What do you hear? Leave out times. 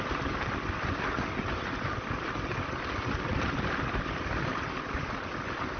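Steady wind rushing over the microphone aboard an 18 ft panga under way on open water.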